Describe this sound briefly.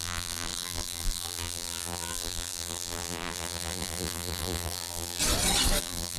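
Vanadis 8 steel golok blade stroked back and forth on a Tamiyang natural whetstone of about 400 grit: continuous scraping of steel on wet stone in a thick slurry.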